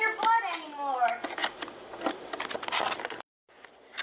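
Children's voices speaking, then a run of short clicks and taps, then the sound cuts out abruptly for a moment.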